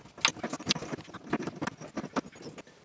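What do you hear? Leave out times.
Steel open-end wrench clicking and clinking against a rusty engine-mount nut as the nut is worked off its stud, in quick, irregular metallic ticks.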